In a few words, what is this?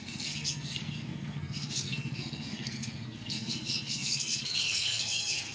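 chick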